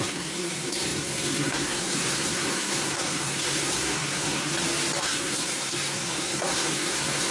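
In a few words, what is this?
stir-frying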